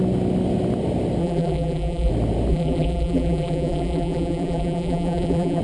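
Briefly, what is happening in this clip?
Cessna 172 single-engine propeller plane in flight, heard from inside the cabin: a loud, steady drone of engine, propeller and airflow.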